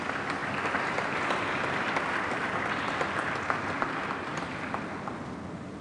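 Audience applauding with many hands clapping, swelling in the first second and fading away near the end.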